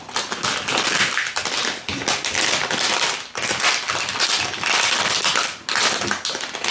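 Plastic blind-bag pouch crinkling in quick, irregular rustles as small hands work it open and pull the toy out.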